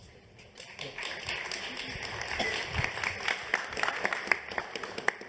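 Audience applause, starting about half a second in and thinning out near the end.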